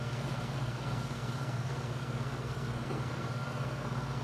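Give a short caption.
Steady electric machine hum with a few sharp knocks.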